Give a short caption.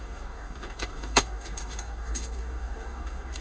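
Car interior noise picked up by a dashcam microphone while driving.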